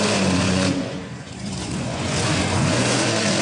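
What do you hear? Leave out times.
Monster truck engines revving hard in repeated bursts.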